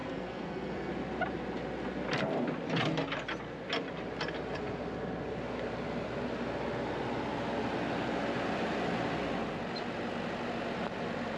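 Mini excavator's engine idling steadily, with a short cluster of sharp knocks and clicks about two and a half to three and a half seconds in.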